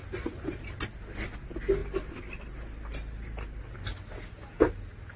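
Close-up chewing and lip-smacking of a man eating rice and curry by hand, with scattered mouth clicks and smacks; the sharpest smack comes near the end.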